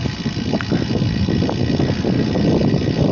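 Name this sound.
bicycle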